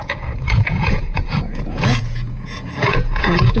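Handling sounds: a string of short clicks and taps with rubbing and scraping in between, as things are moved about on a cutting mat. A low hum runs underneath.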